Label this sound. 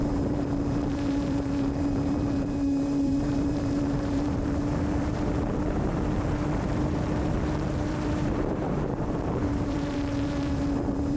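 model plane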